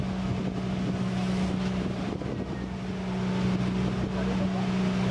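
Small engine of a banka outrigger boat running steadily under way, a constant low drone, with wind buffeting the microphone.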